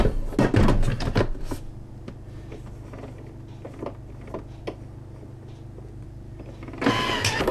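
Stainless mixing bowl of a Thermomix TM6 knocking into the base with its lid, then a few soft clicks as the selector dial is turned. About seven seconds in, the blades start with a loud whirr, blending garlic butter for a few seconds.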